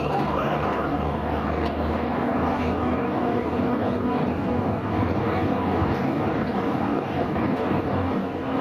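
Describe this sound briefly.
Diesel engine of the Botchan Ressha's replica steam-style locomotive running steadily just ahead, with the wheels rumbling over the tram rails.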